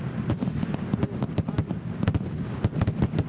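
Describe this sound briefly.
Fireworks crackle.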